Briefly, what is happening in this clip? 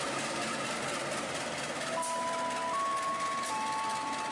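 KAI diesel-electric locomotives running through a station with their trains: a steady, loud mix of engine running and wheels rushing and clattering on the rails.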